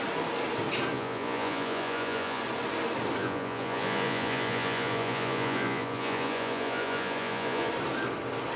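Large-format flex banner printer running, its print-head carriage shuttling back and forth across the banner. The steady mechanical whir shifts in tone about every two and a half seconds.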